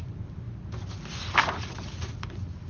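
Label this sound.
pencil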